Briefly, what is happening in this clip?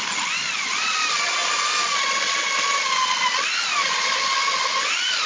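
Electric drill with a hole saw boring through plywood, its motor whine wavering up and down as the load changes, broken by several abrupt cuts.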